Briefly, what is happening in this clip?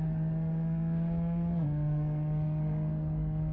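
Yamaha Tracer 900 GT's three-cylinder engine, breathing through an Akrapovic titanium full exhaust with the dB killer removed, pulling under throttle.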